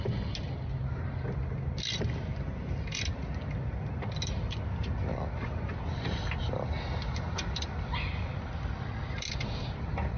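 Scattered metallic clicks and clinks of hand tools working on a car battery's negative cable terminal, a few sharp ones spaced seconds apart over a steady low hum.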